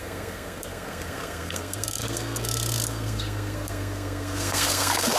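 Fishing reel being wound with a steady low whir while a hooked fish is played. About four and a half seconds in, water splashes and reeds rustle as the fish is drawn in to the landing net at the bank.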